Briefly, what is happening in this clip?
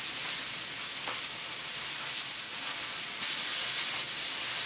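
12 kW fiber laser cutting machine cutting steel sheet: a high-pitched hiss and sizzle from the cut.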